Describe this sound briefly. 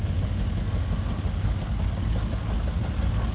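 Steam traction engine working under load pulling an eight-bottom plow, its exhaust chuffing in a steady rhythm from the stack.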